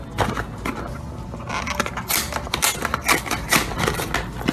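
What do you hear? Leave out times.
Cardboard Kinder Surprise egg box being torn open and handled by hand: an irregular run of sharp paperboard snaps, clicks and rustles.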